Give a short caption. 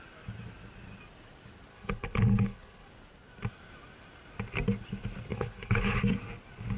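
Irregular rustling, scraping and bumps of someone pushing through dense undergrowth while handling the camera.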